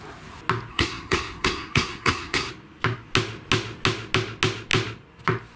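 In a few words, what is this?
hammer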